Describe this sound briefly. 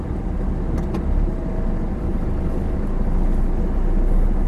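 Scania R450 truck's six-cylinder diesel engine running at low speed as the truck creeps forward, heard from the cab.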